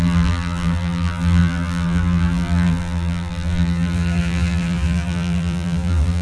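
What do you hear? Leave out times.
Supercar engine idling steadily at low revs, a continuous low engine note with no revving.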